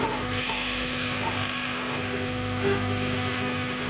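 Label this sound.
CNC router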